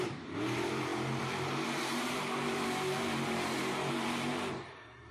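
Monster truck engine at full throttle, revving hard as the truck charges across the dirt track, its pitch rising and falling in steps. It eases off briefly about half a second in and drops away near the end.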